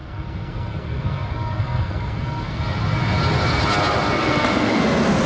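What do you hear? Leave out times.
Twin-engine jet airliner taking off and climbing out overhead.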